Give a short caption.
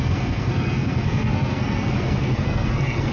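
Roadside traffic running steadily.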